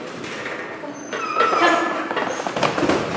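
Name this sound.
voice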